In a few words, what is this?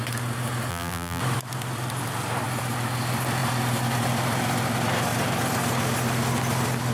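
car engine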